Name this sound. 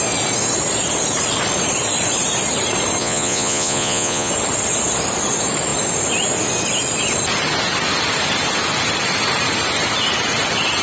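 insects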